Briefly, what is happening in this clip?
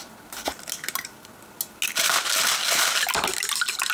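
Chef's knife chopping green onion and tomato on a wooden cutting board, in scattered single strikes.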